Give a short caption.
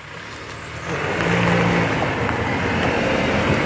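A car approaching along the road.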